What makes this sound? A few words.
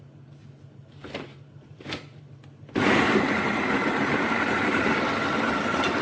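blender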